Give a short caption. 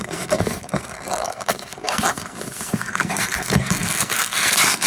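Small cardboard box being pulled out and opened, with scattered clicks, scrapes and tearing of card.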